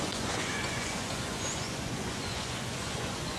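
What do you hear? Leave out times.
Outdoor tree-canopy ambience: a steady low background noise with faint, scattered short high chirps of small birds.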